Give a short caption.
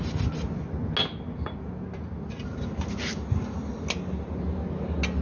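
Metal clicks and clinks from tools and bicycle parts being handled, coming in dense runs of rapid clicks with single sharper knocks between them.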